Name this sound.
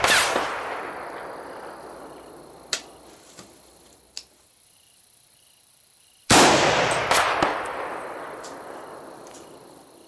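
rifle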